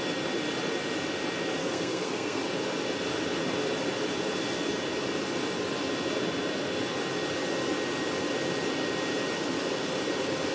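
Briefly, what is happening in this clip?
AH-64 Apache's auxiliary power unit running on the ground: a steady turbine whine with several high, even tones over a constant rushing hiss.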